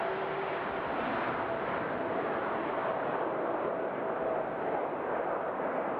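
Boeing 747-8F freighter's four GEnx-2B turbofan jet engines running at high thrust: a steady loud rush of engine noise with a thin held whine, its hiss growing slightly duller as the jet moves away.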